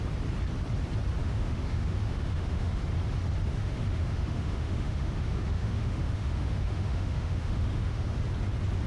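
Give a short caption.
Large waterfall: water falling in a steady, unbroken rush, heaviest in the deep low end, with no change in level.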